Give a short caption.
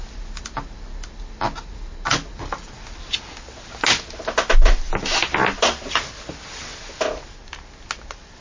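Clicks and knocks of a CrowView Note laptop-style monitor being handled.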